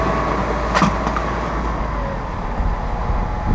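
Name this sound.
tractor engine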